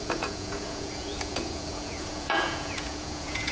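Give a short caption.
Adjustable spanner clinking and clicking on the throwout fork bolts as they are undone inside a tractor gearbox's bell housing. Scattered sharp metal clinks with gaps between.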